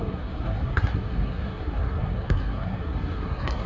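Volleyball being struck by players' hands and forearms: three sharp hits about a second and a half apart, over a steady background hum.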